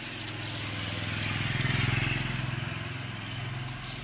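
A motor vehicle's engine going by: a low steady hum that swells to its loudest about halfway through and then fades.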